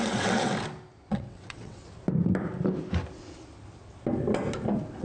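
A cordless drill/driver runs in one short burst of about a second, driving a fastener on the bedside rack panel. Several sharp clunks and rattles of the metal panel and tools being handled follow.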